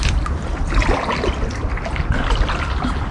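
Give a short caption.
Water trickling and lapping around a kayak in shallow water, with scattered small drips and ticks.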